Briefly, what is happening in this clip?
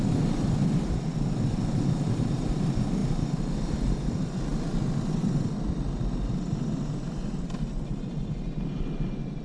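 Suzuki DR650 single-cylinder dual-sport motorcycle pulling away and riding.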